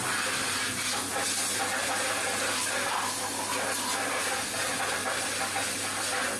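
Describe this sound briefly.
Compressed-air blow gun hissing steadily as it blows coolant off a freshly machined part in a CNC mill.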